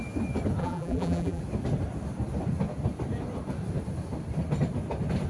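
Metre-gauge heritage train running, heard from an open coach window. The coaches give a steady rumble, with a quick clickety-clack of the wheels over the rail joints.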